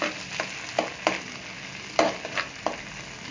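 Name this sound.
frying onions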